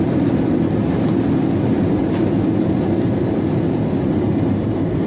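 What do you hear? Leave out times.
Airbus A320-200 landing, heard inside the cabin beside the engine: a steady roar of engine and airflow.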